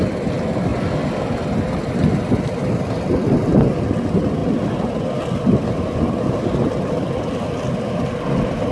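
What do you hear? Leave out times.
Outdoor harbour background: a steady low rumble with wind buffeting the phone's microphone, and a faint steady hum underneath.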